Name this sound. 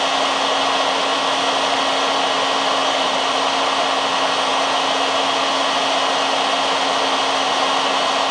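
heat gun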